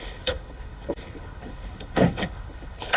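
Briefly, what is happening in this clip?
Scattered knocks, clicks and scrapes of a loosened alternator being worked around by hand in a cramped engine bay, metal bumping against brackets and hoses.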